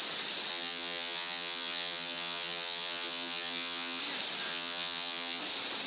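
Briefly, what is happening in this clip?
Waterfall pouring over rock into a plunge pool: a steady, even rush of falling water.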